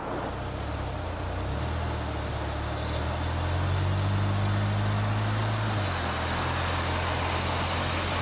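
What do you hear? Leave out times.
A car engine running at low speed as the car comes along the street.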